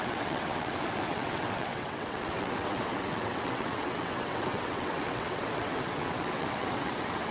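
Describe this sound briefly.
Kurokuma Falls, an 85-metre waterfall, rushing steadily.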